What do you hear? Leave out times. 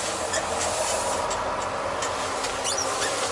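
Steady hiss of cab noise inside a Volvo VNL860 semi-truck rolling slowly, with small high squeaks and ticks scattered through it.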